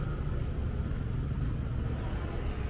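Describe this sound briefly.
Road traffic: cars and motorbikes passing.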